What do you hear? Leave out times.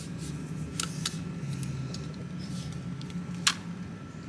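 Scattered sharp plastic clicks, about half a dozen spread unevenly, from a compact phone tripod being handled, over a steady low hum.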